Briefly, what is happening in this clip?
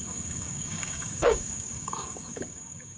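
Insects keep up a steady high-pitched drone.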